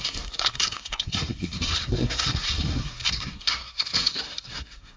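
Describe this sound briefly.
Metal lobster hook scraping and clicking against rocks and gravel in a lobster's hole as it is worked in to coax the lobster out, a steady run of small scrapes and clicks.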